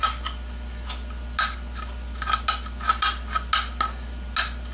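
Light clicks and taps of a hard plastic drill housing being handled and fitted against the motor and wiring, about ten irregular knocks, some ringing briefly. A steady low hum runs underneath.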